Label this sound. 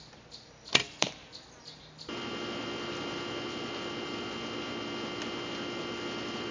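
bow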